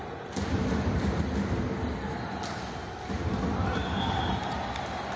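Volleyball rally in a sports hall over steady crowd noise: a sharp ball strike about half a second in, another about two and a half seconds in, then a short blast of the referee's whistle ending the point, about four seconds in.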